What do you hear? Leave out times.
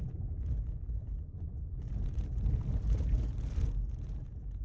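Vehicle driving on a rough, sand-covered road.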